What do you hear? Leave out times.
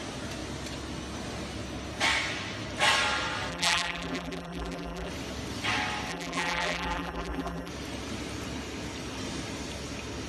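PVC profile extrusion line running with a steady machine hum.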